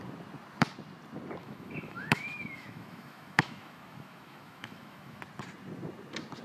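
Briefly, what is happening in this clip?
A basketball bouncing on a concrete outdoor court.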